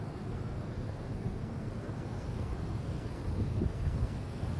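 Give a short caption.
Hurricane-force wind gusting through palm trees with heavy rain, the gusts buffeting the microphone in surges.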